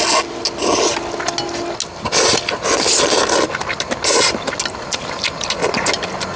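Eating sounds: quick irregular clicks and short scrapes of chopsticks against a bowl.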